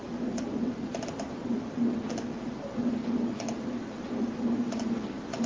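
Computer mouse clicking, single clicks and quick double and triple clicks about once a second, over a steady low hum.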